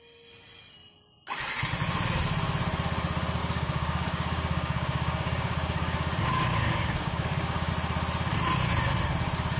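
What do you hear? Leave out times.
Yamaha FZS V3's 149cc air-cooled single-cylinder four-stroke engine heard at the exhaust.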